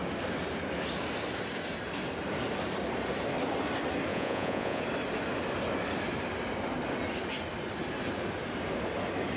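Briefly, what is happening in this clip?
Double-stack intermodal freight train rolling past.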